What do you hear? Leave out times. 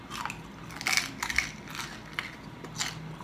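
Close-up mouth sounds of a person biting and chewing crispy deep-fried pork hock skin (lechon kawali). The skin crunches in many short, irregular crackles throughout.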